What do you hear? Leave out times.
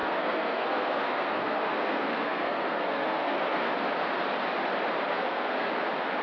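Ocean surf on a rocky coast, an even, continuous wash of noise without distinct individual wave breaks.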